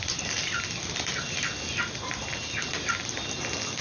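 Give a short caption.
A small knife scraping and paring the skin off root tubers, a run of short scrapes and clicks.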